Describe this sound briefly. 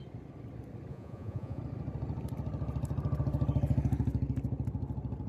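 A small engine's low, pulsing note passing close by.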